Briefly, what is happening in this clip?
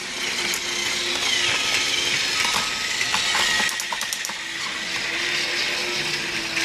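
Battery-powered motorized toy trains running on plastic track: a steady whirring hum of small geared motors with rattling wheels.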